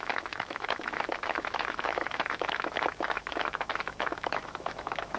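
A small crowd clapping: dense, irregular handclaps that stop at about five seconds in.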